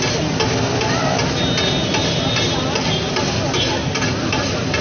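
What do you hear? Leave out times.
Flat metal spatula scraping and stirring spices sizzling in fat on a large flat griddle (tawa), with scattered clicks of the blade on the metal.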